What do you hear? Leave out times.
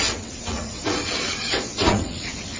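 Handheld plasma cutter hissing steadily as it cuts through the sheet-steel top panel of a grill box.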